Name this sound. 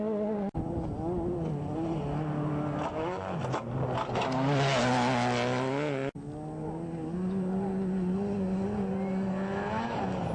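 rally car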